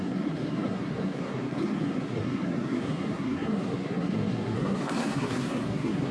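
Steady rush of water, with one short sharp sound about five seconds in.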